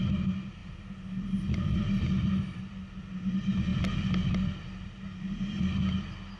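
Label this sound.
train wheels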